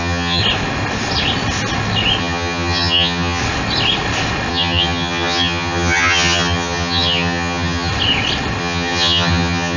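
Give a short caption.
Small birds chirping over and over in the background, short high calls scattered throughout, with a few brief scuffing rustles in between.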